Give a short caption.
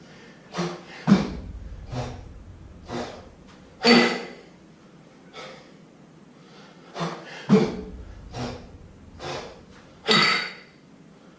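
Heavy breathing from a man jerking a pair of kettlebells.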